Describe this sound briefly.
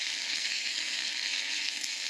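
Stick-welding arc from a 3/32-inch E6013 rod at about 110 amps: a loud, steady crackling hiss, burning as one continuous run.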